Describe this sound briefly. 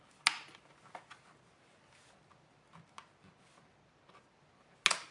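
Plastic snap clips of a Samsung Galaxy Tab 3's back cover clicking loose as a thin pry tool works along the seam.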